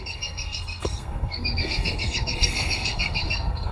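A bird chirping in a quick, even series of high notes, about ten a second, in two runs with a short break about a second in, over a low steady background rumble.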